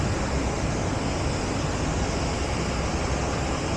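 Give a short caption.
Steady loud roar of airport apron noise: jet aircraft and ground equipment running, heaviest in the low rumble.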